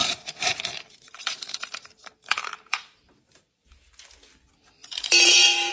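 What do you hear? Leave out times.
A dog eating from a stainless steel bowl, a run of scraping, clattering strokes of tongue and food against the metal.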